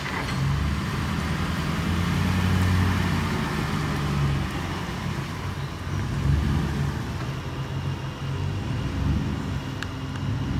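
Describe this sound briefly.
Ford F-150 pickup driving slowly up to and into the garage, its engine and tyres making an uneven low rumble.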